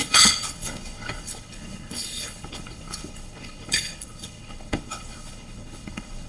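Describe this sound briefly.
Metal spoons clinking and scraping on ceramic plates while people eat, with scattered sharp clinks.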